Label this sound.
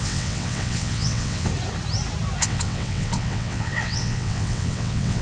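animal calls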